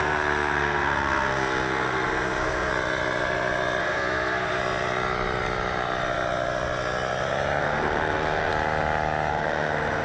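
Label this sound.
paramotor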